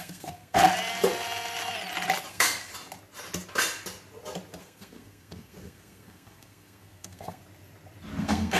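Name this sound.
hand blender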